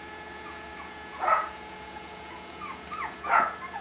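Puppies whimpering and yipping: two short, sharp cries about a second and a half and three and a half seconds in, with thin, high whines between them.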